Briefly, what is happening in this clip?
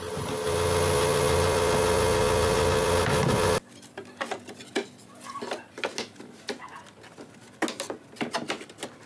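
Pneumatic nail gun firing into pine boards: sharp clacks, some in quick runs, mixed with wooden knocks as boards are handled.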